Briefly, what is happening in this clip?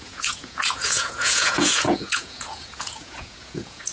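Close-miked eating sounds: chewing and lip smacks of a mouthful of pork and rice eaten by hand, in irregular short clicks.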